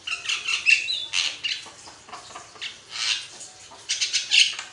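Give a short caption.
Javan myna (jalak kebo) singing vigorously: a long, varied run of squawks, chirps and whistles in quick bursts, broken by short pauses between phrases.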